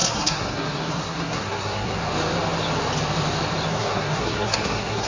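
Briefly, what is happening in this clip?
Steady low background hum with traffic-like noise, a few faint voices in it and a couple of light metal clicks from hand tools and bolts.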